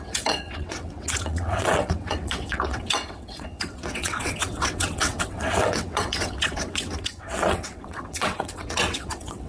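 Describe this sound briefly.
A person chewing food close to the microphone: an irregular run of sharp mouth clicks and smacks.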